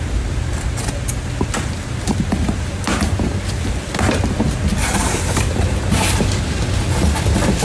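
A taped cardboard shipping box being opened by hand: scattered clicks and scrapes as the tape seam is slit, a sharp knock about three and a half seconds in, then rustling as the cardboard flaps are pulled open and folded back.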